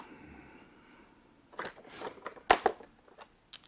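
A handful of light knocks and rustles, about two to three seconds in, from sheets and boards being handled on a wooden workbench.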